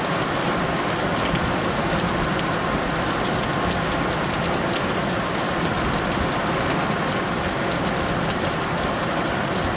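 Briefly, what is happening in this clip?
Heavy downpour from a storm cell: rain falling steadily and evenly, without let-up.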